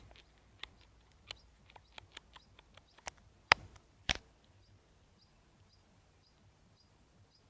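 A run of sharp, irregular clicks, the two loudest about three and a half and four seconds in. After that a small bird gives faint, high chirps about twice a second.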